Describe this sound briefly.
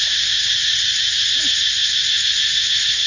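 Steady chorus of insects, a continuous high-pitched shrill drone that holds unchanged throughout.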